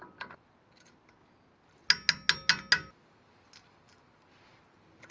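Metal hub parts clinking and tapping as a splined hub flange is fitted over the wheel studs of a front hub. There are a few soft clicks at first, then a quick run of about six ringing metallic clinks within a second.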